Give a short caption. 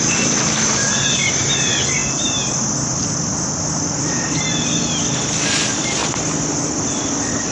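Crickets and other insects trilling steadily in a chorus.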